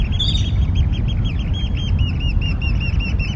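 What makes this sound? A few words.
bird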